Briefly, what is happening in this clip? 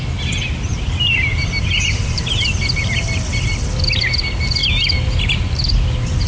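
Many songbirds chirping and singing at once, with short, quick calls overlapping.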